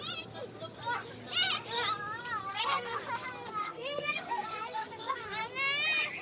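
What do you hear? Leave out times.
Young children shouting and squealing at play, their high-pitched voices overlapping throughout.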